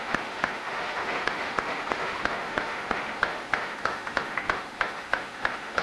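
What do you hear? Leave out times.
Audience applauding.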